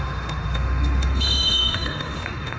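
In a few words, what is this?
whistle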